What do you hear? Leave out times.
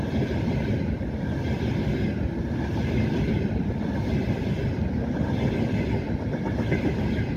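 Frecciarossa high-speed electric train running past the platform: a steady rumble of wheels on rail.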